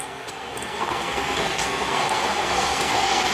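A passing vehicle makes a steady rushing noise that grows gradually louder, with a faint steady hum in the second half and a few light clicks.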